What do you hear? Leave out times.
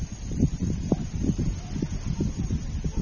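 A continuous high-pitched chirring chorus of crickets in a summer night. Low rumbles break through it.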